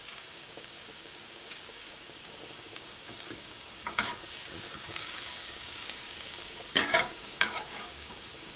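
Chopped garlic sizzling steadily in hot oil in a frying pan as it fries toward golden, with a spatula stirring and scraping the pan in short strokes about three and a half seconds in and twice around six and a half to seven and a half seconds in.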